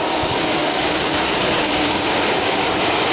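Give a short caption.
Class 66 diesel-hauled passenger train passing at speed.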